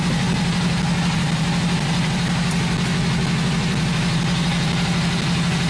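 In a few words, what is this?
boat engine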